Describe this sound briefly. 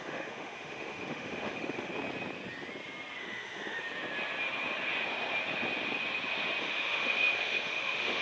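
Boeing 787-10 airliner on final approach, its Rolls-Royce Trent 1000 engines at approach power.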